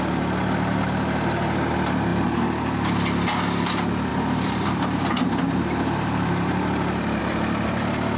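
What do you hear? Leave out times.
ASV RC-30 compact track loader's engine idling steadily.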